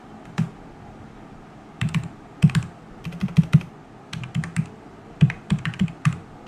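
Computer keyboard keystrokes: a single key press about half a second in, then irregular clusters of quick key clicks as a password is typed at a terminal's password prompt.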